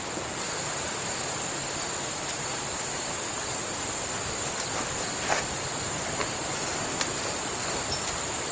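Steady high-pitched chorus of insects, with a couple of faint knocks in the second half.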